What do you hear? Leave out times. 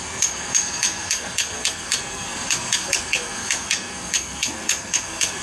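Hand chisel struck over and over, carving Bath stone.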